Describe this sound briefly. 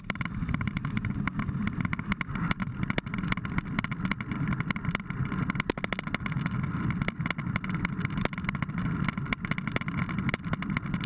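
Mountain bike riding, as picked up by a handlebar-mounted camera: a steady muffled rumble with constant rattling and knocking from the road.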